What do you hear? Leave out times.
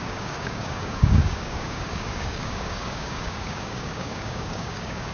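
Spring water trickling quietly through a muddy seep, with a few low bumps.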